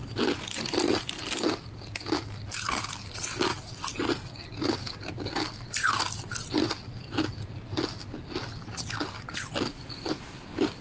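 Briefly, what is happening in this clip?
Hard clear ice being bitten and chewed close to the microphone.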